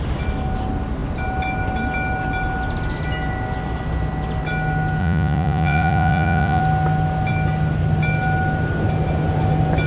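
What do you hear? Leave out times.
Several steady, chime-like tones held at fixed pitches, cutting in and out over a low hum.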